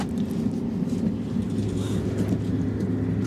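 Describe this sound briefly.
Steady low rumble of a high-speed train's carriage interior while the train runs.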